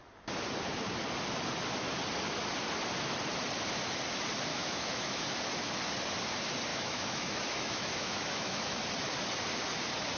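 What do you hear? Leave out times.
Waterfall in a town centre, the Leuk river pouring over a rock drop into a stone-walled channel.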